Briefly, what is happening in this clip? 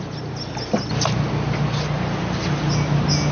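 A steady low engine drone grows louder.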